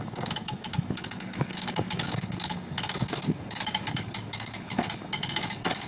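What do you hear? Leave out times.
Toddler's wheeled push toy clicking and rattling as it is rolled over grass and gravel: rapid runs of ratchet-like clicks, broken by brief pauses where it stops moving.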